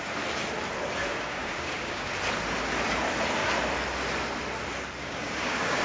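Small sea waves washing onto a sandy shore, a steady wash of surf that swells and eases gently.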